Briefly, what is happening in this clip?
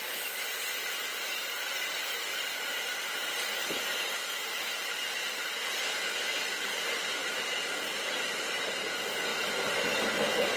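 A freight train of car-transporter wagons, hauled by ÖBB class 1142 and 1116 electric locomotives, passes close by. A steady high wheel squeal comes first.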